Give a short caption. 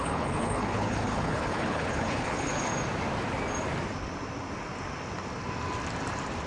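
City street ambience with steady traffic noise.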